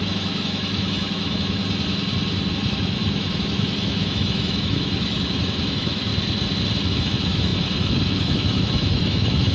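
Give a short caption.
Blown film plant machinery running.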